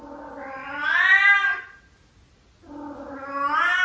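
Female cat in heat giving two long meowing calls, each rising and then falling in pitch, with a short pause before the second one starts. She has just been spayed but still has hormones in her body, so the heat goes on.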